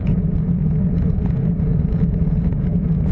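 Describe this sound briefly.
Motor vehicle engine running at a steady, unchanging speed, an even loud drone throughout.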